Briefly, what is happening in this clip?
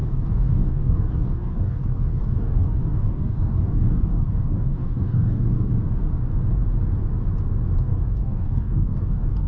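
Cupra Formentor VZ5's turbocharged five-cylinder engine and tyre and road noise inside the cabin at motorway cruising speed, around 140 km/h. The engine drone strengthens and fades several times, weakest in the later part as the car slows a little.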